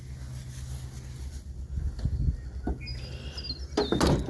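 A brief bird chirp a little past halfway, then two or three sharp clacks about four seconds in from the chrome tailgate handle and latch of a 1977 Ford Country Squire wagon being worked by hand.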